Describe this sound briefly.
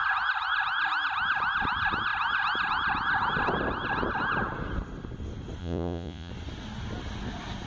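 Fire truck siren in a fast warble, growing louder as the aerial ladder truck approaches.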